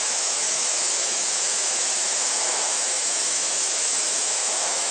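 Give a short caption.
Aerogommage blasting nozzle stripping the finish off a wooden chair: a steady, loud hiss of compressed air and abrasive.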